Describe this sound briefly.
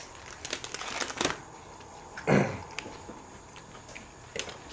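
Close-miked chewing of budae-jjigae ramyeon noodles.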